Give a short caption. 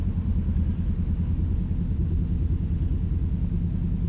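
Steady low rumble throughout.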